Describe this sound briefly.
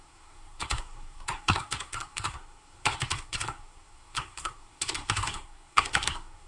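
Typing on a computer keyboard: uneven runs of key clicks with short pauses between them.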